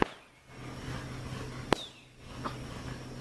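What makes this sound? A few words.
puppy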